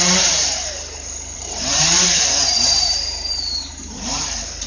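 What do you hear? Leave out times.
Small chainsaw revved in short bursts, about nine in all, each rising and falling in pitch as it cuts branches.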